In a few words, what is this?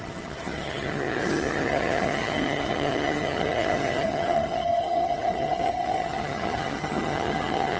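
train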